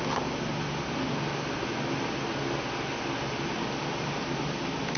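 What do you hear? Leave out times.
Steady background hiss, like a fan or air conditioner running.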